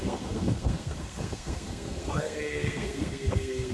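Wind buffeting the phone's microphone in uneven gusts. About halfway through, one long, steady, pitched call starts with a quick rise and lasts nearly two seconds.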